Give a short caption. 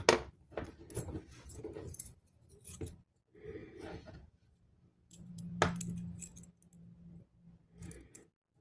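Metal stethoscope chestpiece being handled and fitted together by hand: faint clicks, taps and scraping of metal on metal, in several short bursts with quiet pauses between.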